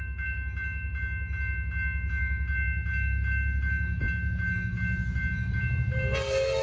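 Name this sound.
crossing bell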